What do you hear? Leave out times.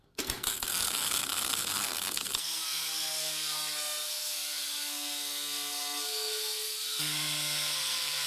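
A few metallic clicks and knocks.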